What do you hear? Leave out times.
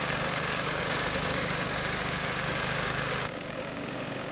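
Small petrol engine of a Rotakt walk-behind mower running steadily as it cuts through tall grass.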